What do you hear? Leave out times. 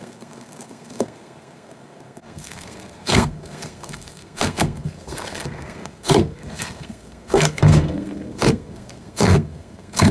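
Thick white fluffy slime being poked and squeezed by fingers.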